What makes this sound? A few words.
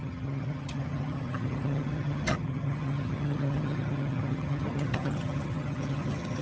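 water pouring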